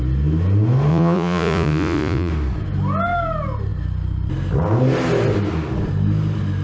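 BMW N55 turbocharged straight-six revved twice with the car stationary: one long rise and fall in engine pitch over about two and a half seconds, then a shorter blip about four and a half seconds in. Between the two revs a brief high tone rises and falls.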